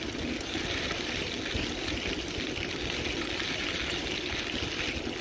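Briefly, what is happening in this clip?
Bicycle rolling at speed along a crushed-stone rail trail: steady tyre noise on the gravel with a dense, rapid rattling and clicking throughout.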